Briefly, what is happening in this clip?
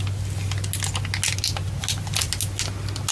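Small clear plastic toy packet crinkling and crackling in the fingers as it is picked at and pulled open, in many small irregular crackles.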